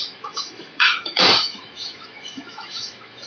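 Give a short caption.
Handling sounds of a whole bluefin tuna being broken down with a long knife and gloved hands: scattered small clicks and ticks.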